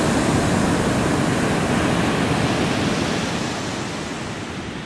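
Ocean surf washing onto a sandy beach, a steady rushing noise that becomes quieter about three and a half seconds in.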